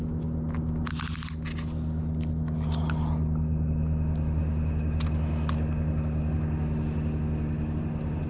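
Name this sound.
engine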